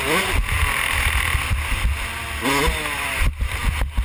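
Yamaha YZ125 two-stroke single-cylinder engine ridden on a dirt track: the revs rise sharply twice as the throttle opens and fall away off the throttle, over wind rumble on the onboard microphone. A couple of sharp thumps near the end.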